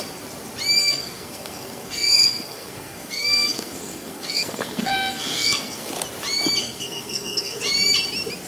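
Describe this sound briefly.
Glossy black-cockatoos calling.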